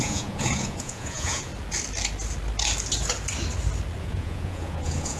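A handful of faint snips from scissors cutting a strip of paper sticker labels, the sharpest about two and a half seconds in.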